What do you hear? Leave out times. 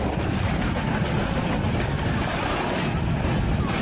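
Floodwater swirling into a whirlpool and draining down a hole: a loud, steady rushing of water.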